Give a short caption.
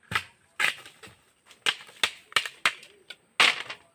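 Bamboo cracking and clattering as it is handled: a long run of irregular sharp cracks and knocks, some very loud, with rustling in between.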